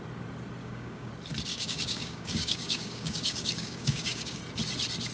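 Repeated short bursts of scraping against metal cookware, with a few light knocks, as the last of the batter is scraped from a metal mixing bowl into an aluminium tube pan.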